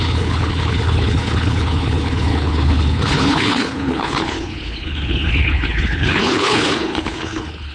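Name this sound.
car engine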